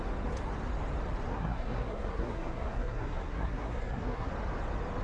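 Steady outdoor background noise: an even rumble and hiss, heaviest in the low end, with no distinct events.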